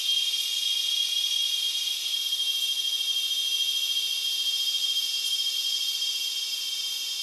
Iracambi - twilight
recorded at Iracambi, a NGO dedicated to protect and grow the Atlantic Forest
15 January 2017, 19:08